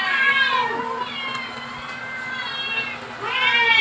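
Domestic cat meowing repeatedly: about four drawn-out meows, the last one the loudest, near the end.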